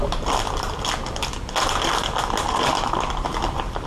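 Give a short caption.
Plastic PowerBait soft-bait package crinkling as it is handled and opened.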